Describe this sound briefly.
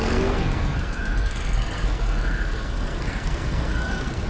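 Street traffic noise.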